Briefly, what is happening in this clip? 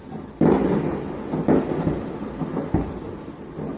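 Aerial firework shells bursting one after another.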